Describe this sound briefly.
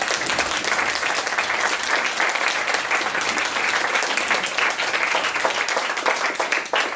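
Audience applause.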